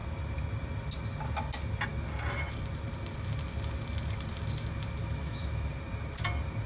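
A few light clicks and taps of wooden cooking chopsticks against an empty non-stick frying pan as they are laid down in it, mostly in the first two seconds, with one more click near the end, over a steady low hum.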